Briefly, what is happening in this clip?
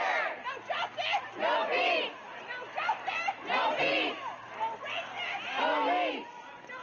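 Crowd of protest marchers chanting and shouting together in repeated rhythmic phrases.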